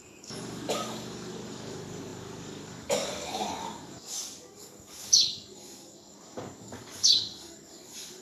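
A low steady hum starts suddenly and runs for about two and a half seconds, then breaks off with a sharp, cough-like sound. After that, short high bird-like chirps come about every two seconds.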